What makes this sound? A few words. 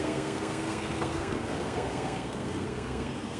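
motor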